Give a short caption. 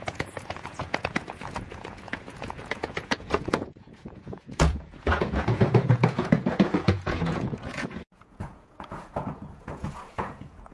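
Footsteps of plastic clogs on paving slabs at a walking pace.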